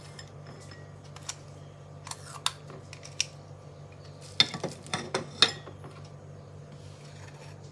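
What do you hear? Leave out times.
Metal ice cream scoop scraping through frozen ice cream in a plastic tub, with scattered sharp clicks and knocks of the scoop against the tub and a ceramic bowl.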